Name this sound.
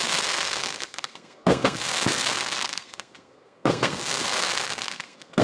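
fireworks battery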